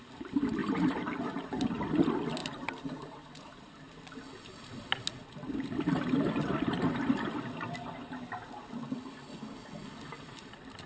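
Scuba diver's exhaled bubbles gurgling out of the regulator in two long breaths, each lasting two to three seconds, heard muffled through the underwater camera housing.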